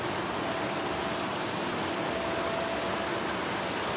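Steady rushing noise of running water, with a faint thin hum that comes and goes every second or so.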